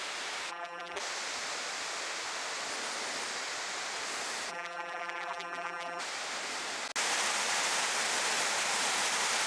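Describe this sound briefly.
Steady rushing of a forest creek and waterfall, a pitchless hiss that shifts suddenly in loudness and tone several times.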